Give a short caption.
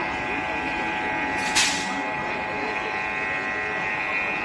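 An electric multiple-unit local train standing at a platform, its equipment giving a steady whine.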